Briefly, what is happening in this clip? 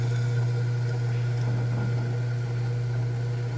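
Steady low electrical hum with faint background hiss, unchanging throughout.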